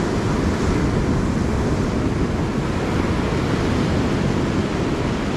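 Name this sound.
ocean surf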